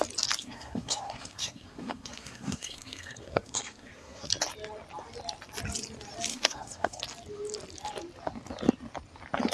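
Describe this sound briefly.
Close-miked eating sounds: chewing and wet mouth smacks, with the squish of rice and curry gravy being mixed and kneaded by hand, making a steady run of irregular short clicks and smacks.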